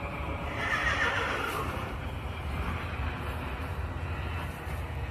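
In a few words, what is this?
horse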